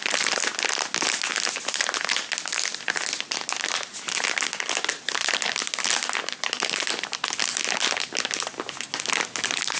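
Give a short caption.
Packaging being crinkled and scrunched by hand: a dense, continuous crackle with a few short pauses.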